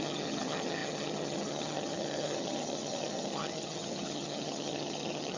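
The small engines of several racing ride-on lawnmowers running together as the pack pulls away from a standing start, a steady dense engine noise.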